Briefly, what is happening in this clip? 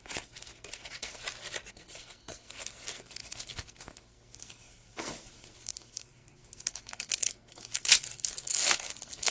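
Plastic shrink-wrap and foil card-pack wrappers from a 2017 Bowman Chrome baseball box crinkling and tearing as they are ripped open by hand.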